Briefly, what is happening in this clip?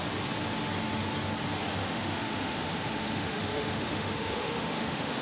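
Steady mechanical hiss with a low hum and a faint whine, typical of factory machinery running.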